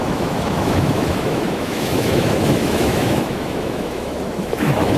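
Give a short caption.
Ocean waves surging.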